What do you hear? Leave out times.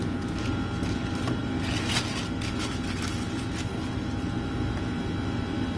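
Steady hum of commercial bakery machinery, with several tones held throughout under a low rumble. Occasional light knocks and clatters break in.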